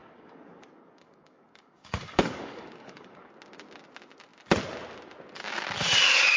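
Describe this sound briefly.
Fireworks display: sharp bangs of bursting shells with dense crackling, starting suddenly.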